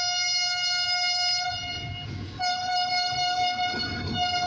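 Diesel locomotive's horn sounding on a single note as it approaches and passes: one long blast, a short break, then a shorter blast and a brief final one. Under the horn is the low rumble of the locomotive and the train.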